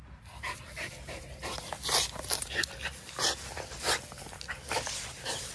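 Whippet sniffing at the grass close to the microphone: short, quick noisy breaths, two or three a second, starting about half a second in, over a steady low rumble.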